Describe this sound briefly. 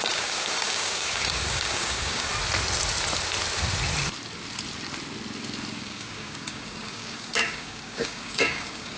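Silkworm pupae deep-frying in hot oil: a steady sizzle with scattered sharp pops.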